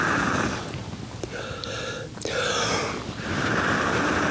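A person blowing long, steady breaths into the smoking embers of a twig campfire to get it to flame. One blow tails off before the first second is out, and another starts about three and a half seconds in.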